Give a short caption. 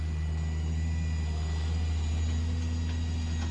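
Tata Hitachi EX130 excavator's diesel engine running steadily while the machine digs and swings.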